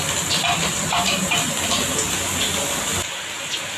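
Cooking at a wok on a gas stove: light clicks and pops over a steady hiss, the clicks thinning out after about two seconds and the hiss dropping a little near the end.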